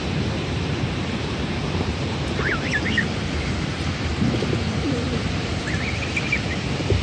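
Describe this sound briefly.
Steady rushing of a waterfall, with Canada goose goslings peeping in short, high, rising chirps a few times.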